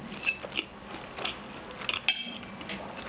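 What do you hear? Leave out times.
Close-miked chewing of pancit canton instant noodles, with many short wet smacks and clicks throughout and a metal fork now and then clinking on a ceramic plate.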